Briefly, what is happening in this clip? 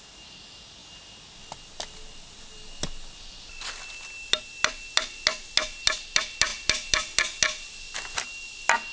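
Machete chopping green bamboo.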